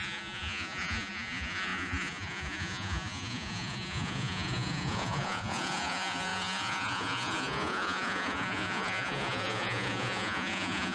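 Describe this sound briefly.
Motocross dirt bike engines racing, revving hard and backing off again and again, so the engine pitch keeps climbing and falling as the bikes jump and ride past.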